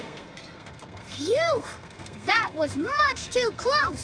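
A high-pitched voice giving four short wordless cries, each rising and falling in pitch, in the second half after a quieter first second and a half.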